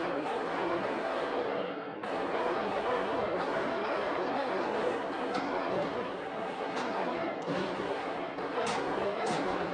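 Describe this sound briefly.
Many handguns firing at once at an indoor firing range, the shots overlapping into a continuous, echoing volley.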